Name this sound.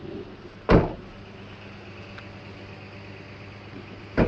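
car door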